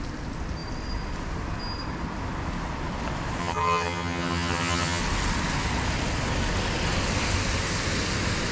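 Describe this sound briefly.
Road traffic on wet tarmac: tyres hissing on the wet road and the low rumble of double-decker bus and car engines.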